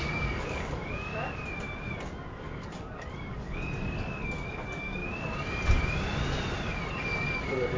Sniezka mountain - entrance room to the cafe
entrance room to the cafe on the top of the mountain. a few tourists talking. wind penetrating through chinks in the wooden walls. coin pressing machine clatter. (sony d50)
Pec pod Sněžkou, Czechia, 22 January 2017, 13:08